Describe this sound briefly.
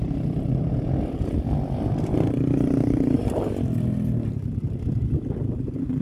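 Small single-cylinder four-stroke pitbike engines revving.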